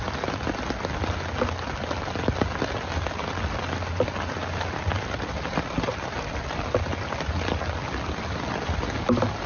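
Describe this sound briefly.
Rain falling steadily.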